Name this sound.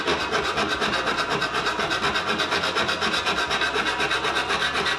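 metal file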